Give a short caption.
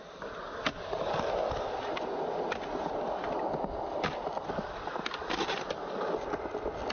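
Skateboard wheels rolling on smooth concrete.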